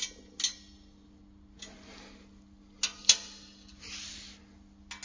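Hex key clicking and tapping against the button-head Allen bolts and chrome silencer heat shield of a Triumph Rocket 3 as the bolts are undone: sharp, irregular metal clicks, with a short scrape about four seconds in.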